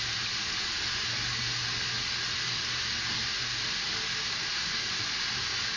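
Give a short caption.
Steady, even hiss of running water in a bathtub.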